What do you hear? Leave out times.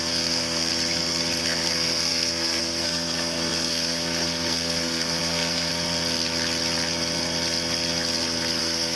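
Gamefisher 3.0 hp two-stroke outboard motor running steadily under way.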